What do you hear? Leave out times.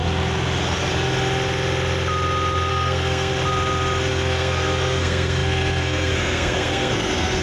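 Caterpillar 259 compact track loader's diesel engine running steadily as the machine drives.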